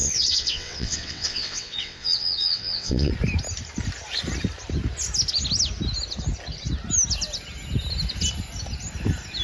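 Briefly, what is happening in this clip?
Small birds chirping in short falling notes.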